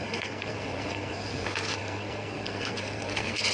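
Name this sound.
cloth rubbing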